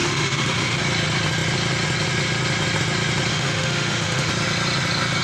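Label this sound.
motorcycle engine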